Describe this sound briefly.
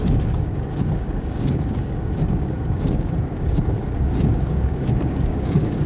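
Cabin noise of a Toyota Camry driving through flooded streets in the rain: a steady low rumble of engine and tyres pushing through water, heard from inside the car.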